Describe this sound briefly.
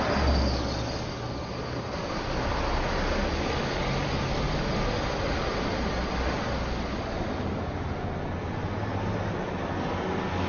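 Hyundai sedan's engine running at low speed with tyre noise as the car pulls off the road, stops and moves on.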